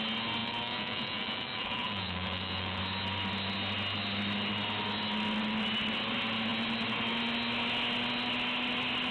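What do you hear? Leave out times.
Vespa T5's 125 cc two-stroke single-cylinder engine running under load as the scooter climbs a mountain road, its pitch dropping and rising again a few times.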